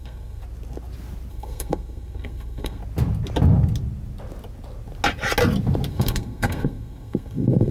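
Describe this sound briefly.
Hand-work noises on a washer tub's sheet-metal mounting plate. First there are light scattered clicks as plastic wiring-harness clips are squeezed and pulled free.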